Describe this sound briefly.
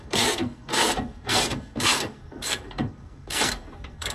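Hand socket ratchet loosening a 12 mm hood-hinge bolt, its pawl clicking in runs.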